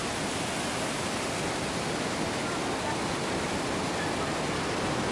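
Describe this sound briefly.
Düden Waterfall's water pouring down: a loud, steady rush of noise with no let-up.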